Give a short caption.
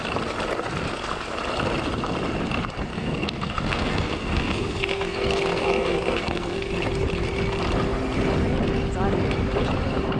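Mountain bike rolling fast over a rough dirt trail, heard through the action camera's microphone: steady wind rush and the rattle of the bike over bumps.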